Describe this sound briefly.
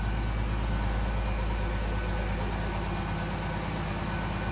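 Class 810 Aurora bi-mode train standing at the platform, its underfloor power equipment running with a steady low hum and a few steady whining tones above it.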